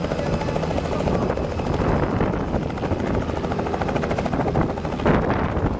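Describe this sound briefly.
Robinson R66 turbine helicopter close by, hovering just above the ground and setting down on a grass field, its rotor and turbine engine running at a steady, loud level throughout.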